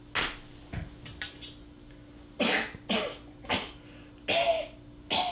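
A man coughing: a run of five harsh coughs from about two and a half seconds in. Before them comes a sharp knock about half a second in, then a few small clicks.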